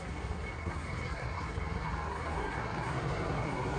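Steady low rumble and hiss of outdoor city street ambience, with no distinct events, rising slightly toward the end.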